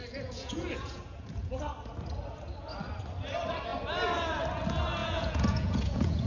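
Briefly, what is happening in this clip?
Basketball being dribbled and bouncing on a sports hall court, with players' voices calling out and echoing in the hall.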